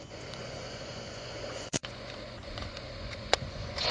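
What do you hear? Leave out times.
Toy Polar Express train running along its track, its small motor and wheels whirring and clicking in a quick, uneven rhythm.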